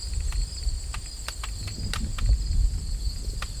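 Steady chorus of crickets chirping, with a scatter of small clicks and a low rumble on the microphone that swells around the middle.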